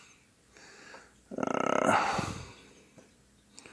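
A short, rough growling vocal sound, a little over a second long, starting about one and a half seconds in.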